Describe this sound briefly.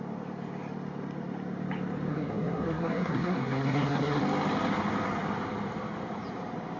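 A motor vehicle's engine passing by.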